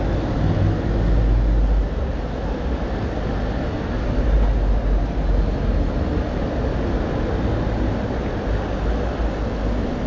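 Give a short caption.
Riding noise on a bicycle in city traffic: a steady low rumble of wind on the camera microphone and tyres on the road, with motor traffic passing alongside.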